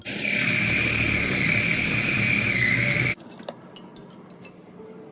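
Food processor motor running at full speed for about three seconds, blending ground peanuts into peanut butter. It starts and cuts off abruptly and is followed by a few faint clicks.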